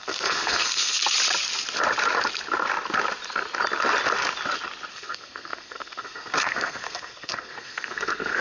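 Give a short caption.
Fir branches and needles scraping and rustling against a head-mounted camera as the wearer crawls through dense undergrowth, in irregular loud bursts with short lulls between.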